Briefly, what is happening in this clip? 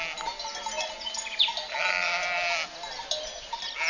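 A flock of small livestock bleating.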